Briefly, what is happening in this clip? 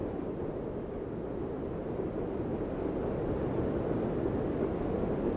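A steady, even rushing noise like wind, with no distinct events in it.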